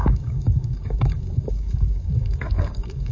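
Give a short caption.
Muffled underwater water noise heard through a submerged camera: a low rumble of moving water that swells irregularly, with scattered faint clicks and crackles.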